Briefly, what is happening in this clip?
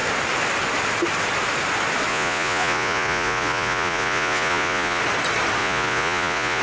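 Heavy rain pouring steadily.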